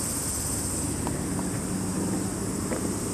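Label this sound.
insects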